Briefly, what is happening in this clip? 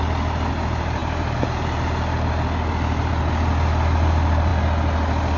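Large truck's engine idling steadily with a low hum and a few faint clicks.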